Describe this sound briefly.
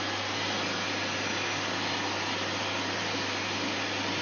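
Hyco Cyclone push-button hand dryer running steadily, a loud even rush of air over a low motor hum, with a hand held in the airflow under its nozzle.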